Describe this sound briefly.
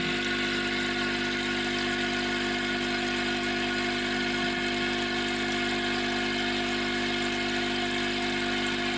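Steady mechanical hum of a small motor, even and unbroken.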